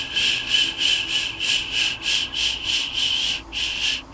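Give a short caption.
Trading cards rubbing against each other as thumbs inch one card out from behind another.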